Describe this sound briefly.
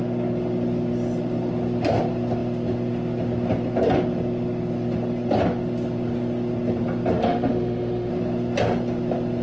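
Sunbeam countertop microwave oven running: a steady electrical hum.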